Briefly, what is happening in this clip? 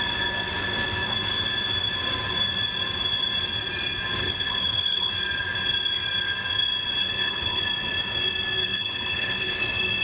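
Freight train cars rolling past with their wheels squealing on the tight curve: several high, steady squealing tones that come and go and change pitch over a constant rumble of the wheels on the rails.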